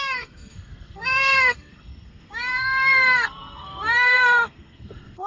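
A kitten meowing loudly five times, each call rising and then falling in pitch, a little over a second apart.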